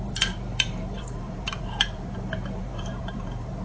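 Metal spoon clinking and scraping against a glass jar while scooping out jam: a few faint, sharp clicks over a low steady hum.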